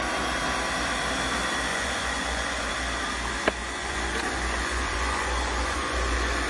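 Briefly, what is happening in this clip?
Budget robotic vacuum cleaner starting up at the press of its button.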